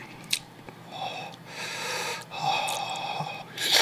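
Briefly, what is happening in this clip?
A person slurping ramen broth from a spoon.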